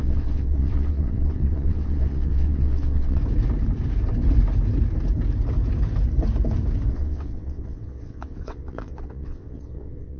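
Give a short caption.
Minivan driving slowly on a gravel dirt road, heard from inside the cabin: a steady low rumble of engine and tyres, with many small clicks of gravel under the tyres.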